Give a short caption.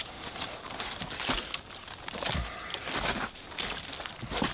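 A hatchet limbing a small felled spruce.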